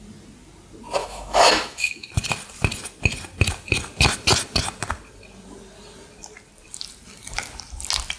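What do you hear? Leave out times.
Silicone spatula stirring thick yogurt with olive oil and dill in a glass bowl: quick wet squelching and scraping strokes in runs, with light knocks against the glass.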